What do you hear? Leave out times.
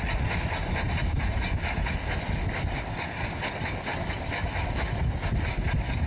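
Durango & Silverton No. 486, a Baldwin K-36 2-8-2 narrow-gauge steam locomotive, running past with its train in a steady heavy rumble.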